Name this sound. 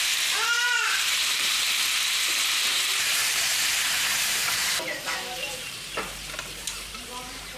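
frying food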